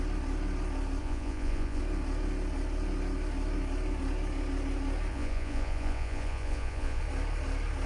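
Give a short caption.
Truck engine running steadily, driving the hydraulics of a SANY Palfinger SPK23500 knuckle-boom crane as the boom folds down to its stowed position.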